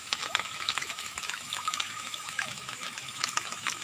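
Water trickling and dripping from a fishing lift net as it is raised out of a river, with many small scattered splashes.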